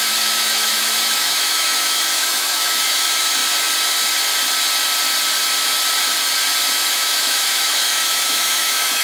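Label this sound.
hair dryer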